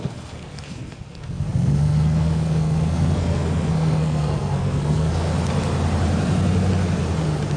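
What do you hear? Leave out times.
2010 Ram 1500 pickup's engine through a Magnaflow exhaust, working under load as the truck pulls itself up out of a ditch.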